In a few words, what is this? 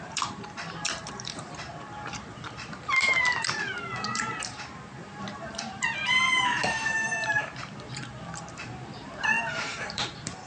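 cat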